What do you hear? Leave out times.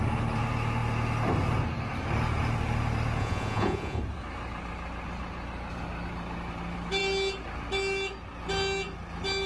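Diesel engine of a JCB 3DX backhoe loader running steadily.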